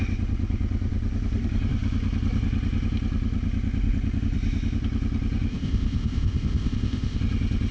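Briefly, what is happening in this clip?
Motorcycle engine running steadily at low revs with an even pulsing beat.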